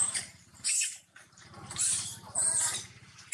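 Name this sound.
macaque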